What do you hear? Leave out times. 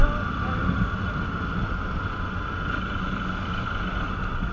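Bajaj Pulsar RS200's single-cylinder engine running at low speed on a rough dirt track.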